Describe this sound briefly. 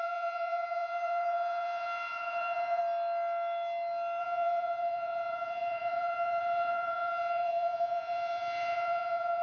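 Federal Signal 2001-DC electromechanical siren sounding a loud, steady alert tone at one pitch with overtones.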